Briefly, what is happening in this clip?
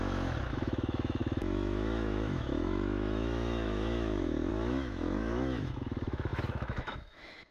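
Dirt bike engine working hard up a steep, rutted hill climb, its revs rising and falling over and over.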